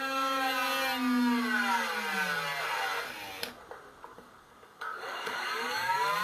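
Small 12-volt DC motor of a homemade mini bench drill running with a steady whine, then winding down to a stop about a second in. After a short quiet pause it spins back up, the whine rising in pitch to full speed near the end.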